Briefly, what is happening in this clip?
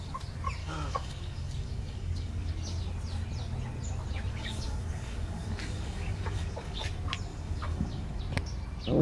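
Chickens clucking now and then.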